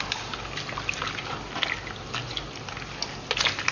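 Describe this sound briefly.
Cabbage leaves cooking in a little water in a lidded frying pan: a crackling sizzle with scattered pops.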